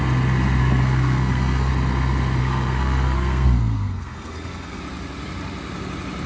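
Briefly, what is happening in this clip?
A skid-steer loader's engine running steadily.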